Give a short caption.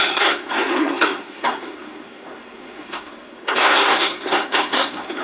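Clattering and rattling of kitchen items being handled at a counter a few metres away.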